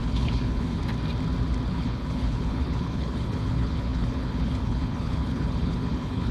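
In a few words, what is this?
background hum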